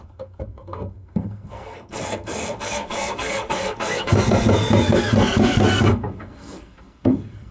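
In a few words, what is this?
cordless drill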